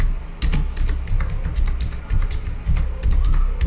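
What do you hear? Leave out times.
Computer keyboard being typed on: a run of quick, irregular key clicks as a search term is typed in.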